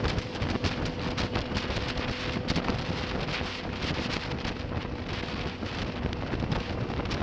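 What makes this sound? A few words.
wind noise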